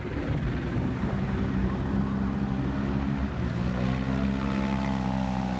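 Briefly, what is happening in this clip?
Engines of off-road race trucks and side-by-side UTVs running hard, holding steady pitches that shift a few times.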